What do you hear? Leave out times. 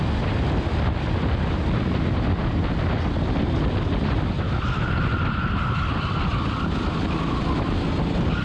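Kart engine running hard at racing speed, heard onboard, its note rising and falling through the corners, with tyres squealing now and then.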